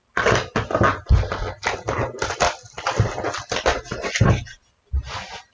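A sealed hockey card box being opened by hand: a run of irregular crackling and crinkling as the packaging is torn and handled, with a short pause near the end.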